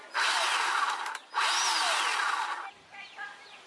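Bauer 20V cordless 10-inch electric chainsaw triggered twice with no load, the motor and chain spinning up and winding down in two bursts of about a second each, the second a little longer.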